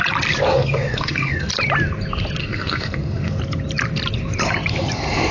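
Lake water lapping, trickling and sloshing as a bass is held and moved in the water beside a boat's hull for release. A few short falling whistles come between about a half and two seconds in.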